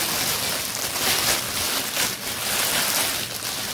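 Packaging being torn and unwrapped by hand: a continuous, irregular rustling and crinkling.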